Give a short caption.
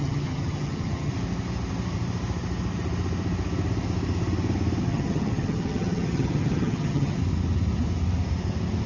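Diesel engines of a Cat backhoe loader and a dump truck running steadily.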